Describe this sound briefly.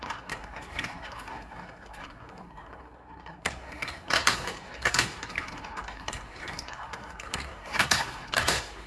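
Plastic balls of a VTech Marble Rush toy marble run rolling and clattering along plastic track, swirling around a funnel and dropping into a collector tray.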